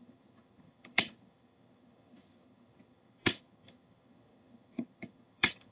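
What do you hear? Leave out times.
Sharp clicks and light taps of small hard parts being handled at a repair bench.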